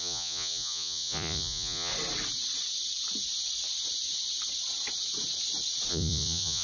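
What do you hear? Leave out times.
Amazon rainforest insect chorus: a steady, dense high-pitched drone.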